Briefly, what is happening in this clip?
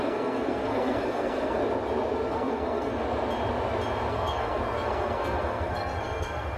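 Level-crossing warning bell.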